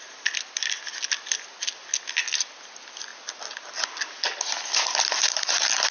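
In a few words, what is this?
plastic bag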